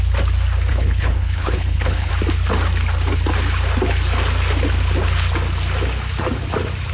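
Horse's hooves splashing through shallow creek water at a walk, irregular splashes a few per second, over a steady low rumble of wind on the microphone. The splashing gets a little quieter from about two-thirds of the way in.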